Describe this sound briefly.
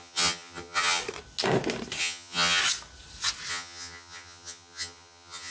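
Pages of a small paperback guidebook being flipped and turned.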